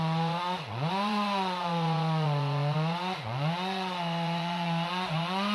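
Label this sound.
chainsaw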